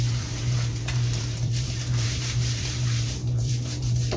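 Shower water running and spattering, over a steady low hum.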